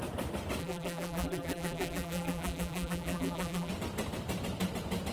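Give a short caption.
Frick steam traction engine working under load on a Baker fan: a fast, even exhaust beat that holds steady throughout, with a steady low hum beneath.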